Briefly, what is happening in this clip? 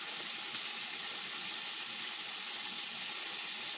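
Food sizzling in a frying pan on an electric stove burner: a steady hiss that does not change.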